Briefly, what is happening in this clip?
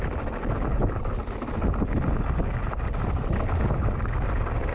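Wind rushing over the microphone and tyre noise from a mountain bike descending a dirt trail at speed, with scattered clicks and knocks from the bike over bumps.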